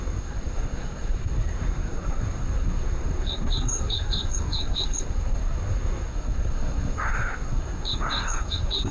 birds and waves
the city, the country & me: march 6, 2013